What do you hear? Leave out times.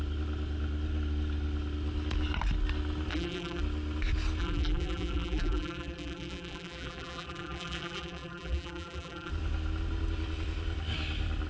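Sport motorcycle engine idling steadily.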